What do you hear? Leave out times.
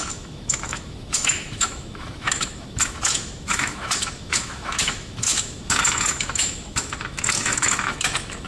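Brass AR-15 rifle cartridges clinking as they are grabbed by the handful from a wooden tray and set one after another into a wooden speed-loader rail: a fast, irregular run of metallic clicks and clinks.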